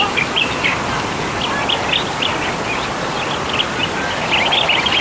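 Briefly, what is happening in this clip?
Riverside birdsong, with many small birds chirping throughout.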